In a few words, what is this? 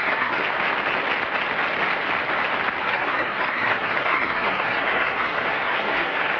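audience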